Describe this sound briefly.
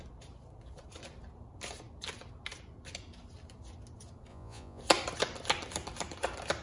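A deck of round oracle cards being shuffled by hand.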